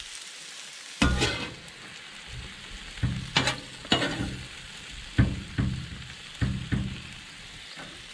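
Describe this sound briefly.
Steak strips and sliced peppers sizzling steadily on a 22-inch Blackstone griddle's hot flat-top.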